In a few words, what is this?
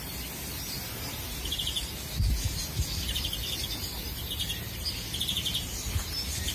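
finch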